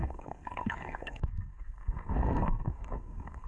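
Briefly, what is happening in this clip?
Creek water rushing and sloshing, heard muffled through a submerged camera, with irregular knocks and clicks as a hand works among the rocks close by.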